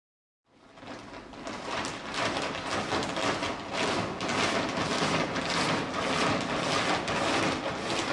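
Checked woven-plastic bag rustling and crackling as it moves across the floor. The dense crackle starts about half a second in, swells, then holds steady.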